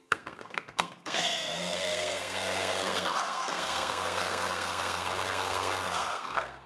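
A few knocks, then a Kenwood electric mini chopper runs steadily for about five seconds and stops, blending a wet chilli paste of dried chillies, dried shrimp, garlic and shallots. It is a second round of blending to break down chunks left after the first.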